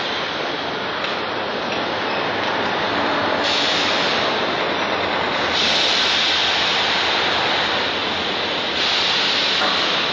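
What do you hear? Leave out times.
Foundry molding line running: a steady, loud machinery din.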